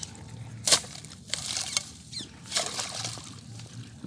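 Wet mud and water squelching and splashing as a hooked digging stick is jabbed and levered into a waterlogged bank, in irregular bursts, the sharpest about a second in.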